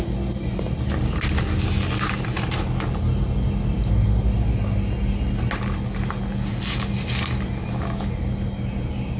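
Glossy paper pages of a catalogue being handled and turned, with short crackles and rustles scattered through, over a steady low hum.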